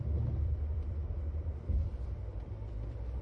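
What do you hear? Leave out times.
Jeep Gladiator driving slowly along a muddy, rutted trail, heard from inside the cab: a steady low engine and road rumble.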